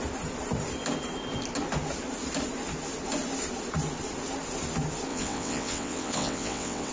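Biscuit dough being kneaded by hand on a steel plate: faint, irregular taps and knocks as the dough and hand press against the metal, with one sharper knock near the end.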